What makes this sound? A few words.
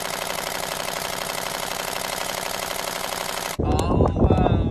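clatter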